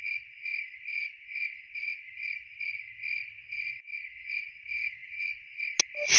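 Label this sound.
cricket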